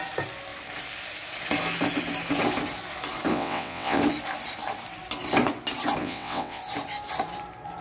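Masala paste sizzling as it fries in a metal kadai, with a steel spatula stirring and scraping it against the pan in repeated short strokes.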